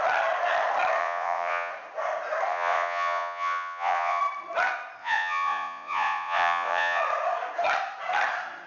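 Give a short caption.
A pack of small kennel dogs barking and yipping at once, a continuous, overlapping chorus of high-pitched barks.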